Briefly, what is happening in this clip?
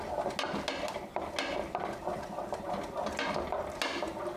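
Metal utensils and dishes clinking, knocking and scraping in irregular clatter, as in food being handled and stirred in pots and bowls.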